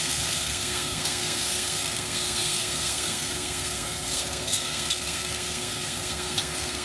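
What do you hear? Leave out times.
Marinated meat sizzling in hot oil in a stainless steel wok, stirred with a metal spatula that scrapes and clicks against the pan now and then, over a steady hum.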